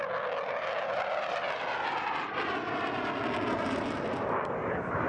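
Saab J35 Draken jet fighter flying past in a display: steady jet engine noise with a whine that falls steadily in pitch over a few seconds as it passes.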